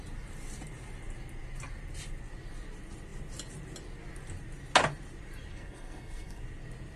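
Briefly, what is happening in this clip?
Kitchen knife knocking against a stone countertop while slashing raw chicken pieces: about five sharp, separate taps.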